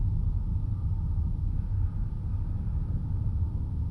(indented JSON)
{
  "title": "Galeliai, Lithuania, abandoned watertower",
  "date": "2019-12-29 15:30:00",
  "description": "contact microphones on the base of abandoned metallic water tower - a relict from soviet times. another one to my collection:)",
  "latitude": "55.56",
  "longitude": "25.54",
  "altitude": "95",
  "timezone": "Europe/Vilnius"
}